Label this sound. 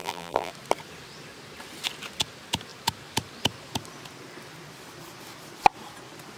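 food preparation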